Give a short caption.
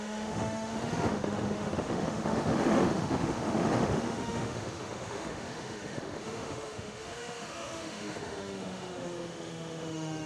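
Sport motorcycle engine heard from on board at racing speed, its pitch climbing under acceleration, stepping down at gear changes and falling away under braking into corners.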